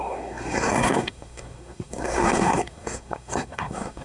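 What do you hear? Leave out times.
A person slurping a hot spoonful of pork gukbap with glass noodles.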